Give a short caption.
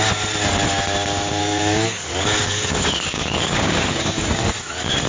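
Echo RM435 40cc-class two-stroke brush cutter engine revving up and down as it cuts grass.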